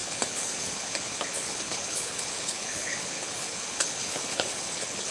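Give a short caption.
Scattered light clicks and taps of plates and a spoon as people eat by hand, over a steady high hiss of outdoor background.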